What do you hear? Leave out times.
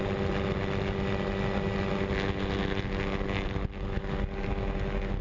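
Helicopter running steadily in flight, a constant drone with several steady tones, heard from the open side with wind rushing over the microphone.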